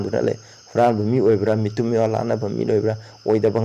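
A man speaking, with a steady high-pitched insect trill in the background.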